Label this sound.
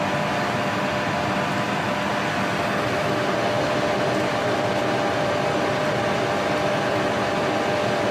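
laminar flow cabinet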